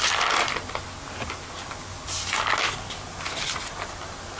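Two short, soft rustling noises close to the microphone, one right at the start and another about two seconds later.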